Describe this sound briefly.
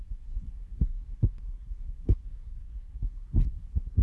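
Water from a kitchen faucet running onto a bathing peach-faced lovebird and splashing on a stainless steel sink: a steady low rumble with many irregular sharp ticks.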